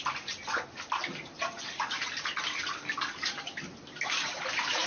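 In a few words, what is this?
water splashing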